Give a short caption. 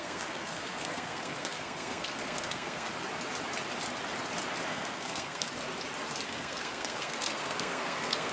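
Steady heavy rain of a thunderstorm falling, with many close, individual drop hits in the hiss.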